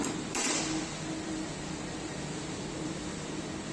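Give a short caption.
Hand tools on metal as the clutch and variator nuts of a Honda PCX scooter are tightened with a torque wrench: scattered sharp clicks and clanks.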